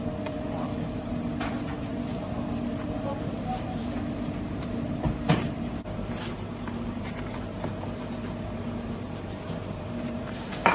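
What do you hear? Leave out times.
Bakery kitchen background.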